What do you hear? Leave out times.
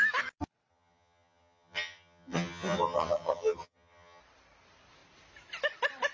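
People laughing in several short bursts of quick repeated pulses.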